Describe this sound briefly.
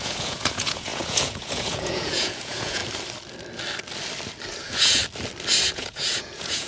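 Irregular rustling, crinkling and scraping as a person crawls and shifts about in a cramped attic crawl space.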